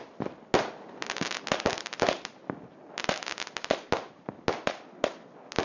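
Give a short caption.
Aerial fireworks going off in a dense, continuous barrage of sharp bangs and crackling bursts from rockets and shells.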